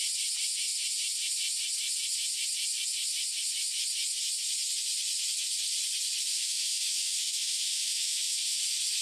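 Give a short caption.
Chorus of cicadas singing: a steady, high, dense buzz made of very fast pulses, without a break.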